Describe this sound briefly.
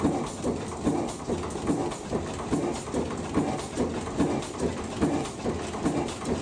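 Gardner Type HF single-cylinder horizontal 'heavy oil' engine running slowly with a loud, heavy, regular beat.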